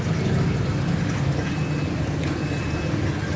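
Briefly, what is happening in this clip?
Aquarium water running and trickling steadily, the continuous wash of the tank's filter circulation.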